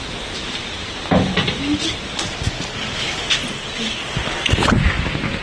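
A few short knocks and clicks over a steady background hiss, the sharpest about four and a half seconds in.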